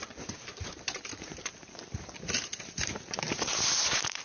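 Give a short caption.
Footsteps crunching on a gritty sand-and-gravel dirt trail, mixed with rustling, in irregular bursts with many small sharp clicks.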